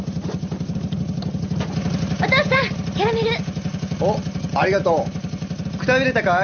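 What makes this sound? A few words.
truck engine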